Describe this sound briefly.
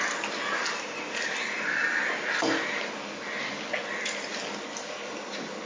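Close-miked mouth sounds of a man eating rice and curry with his fingers: chewing, wet smacks and breaths.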